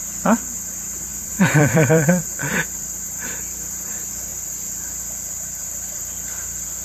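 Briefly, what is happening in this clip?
Steady, high-pitched drone of rainforest insects. A few short pitched calls stand out over it.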